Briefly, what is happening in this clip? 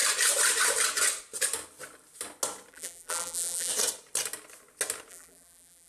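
Metal spatula stirring and scraping thick masala around a metal kadai.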